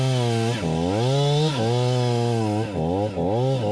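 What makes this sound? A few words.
chainsaw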